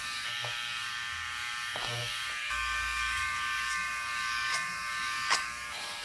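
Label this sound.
hair clippers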